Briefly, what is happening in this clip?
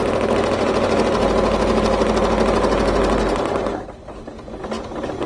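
Domestic sewing machine free-motion quilting through a quilt sandwich, guided along a ruler.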